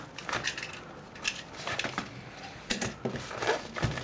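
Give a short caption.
Plastic postal bag and a padded paper mailer crinkling and rustling as they are pulled apart and torn open by hand, with irregular crackles and snaps.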